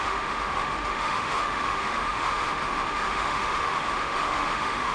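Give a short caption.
Steady, loud noise of a car driving through a heavy downpour, heard inside the cabin: rain on the roof and windscreen mixed with tyres on a wet road.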